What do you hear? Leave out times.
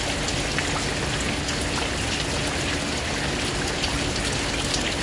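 Steady rain falling, an even patter of drops on surfaces, with a faint steady low hum underneath.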